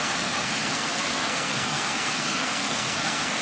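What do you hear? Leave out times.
Steady rushing hiss of a small, shallow forest stream running over rocks.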